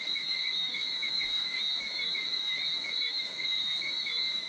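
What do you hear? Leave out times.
A steady night chorus of insects: continuous high-pitched trilling on two pitches that never lets up.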